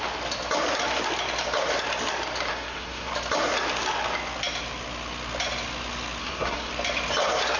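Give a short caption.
Vibratory bowl feeder of a Delta Counter LCM22 piece-counting machine running: a steady low hum under the constant rattle and clink of brass fittings jostling in the bowl and feeding down the track.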